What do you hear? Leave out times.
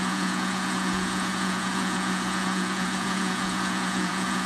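Electric countertop blender running steadily, blending garlic sauce into a thick white emulsion.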